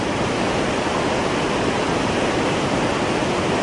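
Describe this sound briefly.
Water released through the open crest gates of the Krishnaraja Sagar dam, rushing steadily.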